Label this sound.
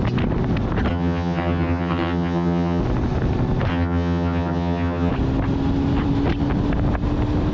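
motorcycle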